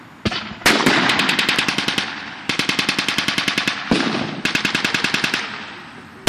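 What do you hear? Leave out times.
Machine guns firing blanks in long rapid bursts, with single shots in between. Each burst trails off in echo.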